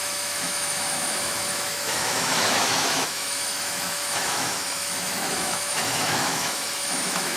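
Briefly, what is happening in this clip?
AEG PowerForce bagged cylinder vacuum cleaner switched on at full power.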